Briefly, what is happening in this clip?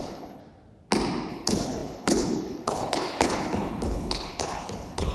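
Tap shoes striking a hardwood stage floor in a tap combination.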